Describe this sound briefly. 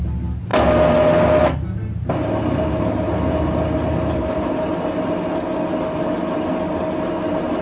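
Epson XP-4205 inkjet printer's internal mechanism running during its first-time initialization after ink cartridges are installed.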